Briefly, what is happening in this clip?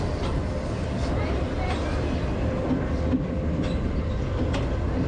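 Suspended family roller coaster (Zamperla Air Force 5) in motion on its steel track: a steady, loud low rumble of the wheels running along the rails.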